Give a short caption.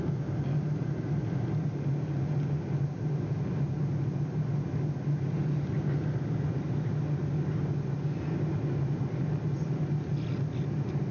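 Steady cabin noise inside a Boeing 747-200 during its climb: a low jet-engine drone with airflow hiss heard through the fuselage.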